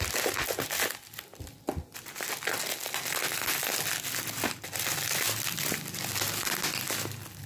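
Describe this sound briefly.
Plastic bubble wrap crinkling and crackling in fits and starts as a small parcel is handled and cut open with scissors.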